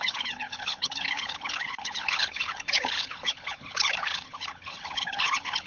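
A young teenager laughing nonstop, high-pitched and without a break.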